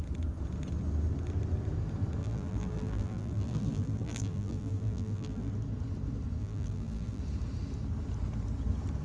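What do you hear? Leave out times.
Hyundai Santa Fe SUV driving slowly over a rough dirt track, heard from inside the cabin: a steady low rumble of engine and tyres on the ruts, with a few sharp knocks and clicks from the bumpy ground.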